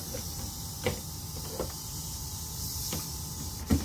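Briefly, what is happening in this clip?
Eastern diamondback rattlesnake rattling in a steady high buzz, the alarm of a frightened, defensive snake being handled, with a few knocks of the snake stick and plastic box.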